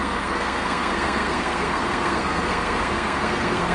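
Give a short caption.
A GWR Hitachi Intercity Express Train running past on the rails, with a few clicks from the wheels over rail joints.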